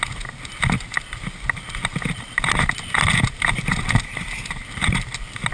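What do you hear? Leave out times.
Horse galloping cross-country on turf: a steady run of hoofbeats and tack rattle.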